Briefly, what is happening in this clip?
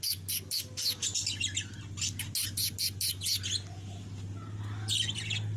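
Budgerigars chirping.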